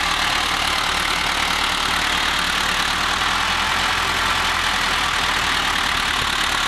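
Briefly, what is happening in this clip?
International Harvester tractor's diesel engine running steadily while it pulls a mounted plough, with no change in pace or level.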